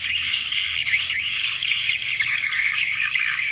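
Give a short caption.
Dense, unbroken chatter of swiftlet chirps and twitters, the lure call used to draw swiftlets to a nesting house. The chirping is high-pitched and steady in level throughout.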